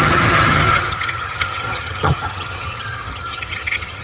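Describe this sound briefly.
A bicycle being ridden.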